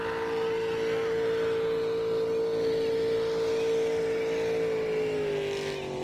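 Racing boat's engine running flat out, a steady loud drone whose pitch falls slightly about four and a half seconds in as the boat runs past across the bay.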